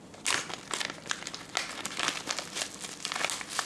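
A small resealable plastic bag crinkling as it is pulled open and handled, starting with a sharp crackle about half a second in and then irregular crackles.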